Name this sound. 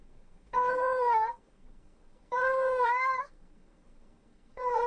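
cat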